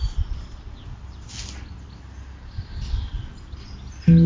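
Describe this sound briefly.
Birds chirping.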